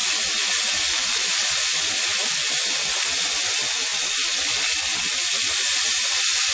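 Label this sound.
hiss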